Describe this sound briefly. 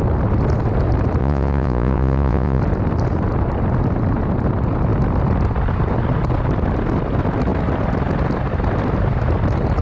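A 2006 Mini Cooper S being driven: steady engine and road noise with scattered light ticks.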